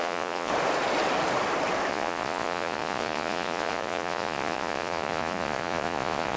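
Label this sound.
stream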